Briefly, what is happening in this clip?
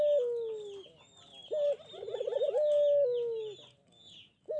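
Ringneck dove (puter) cooing.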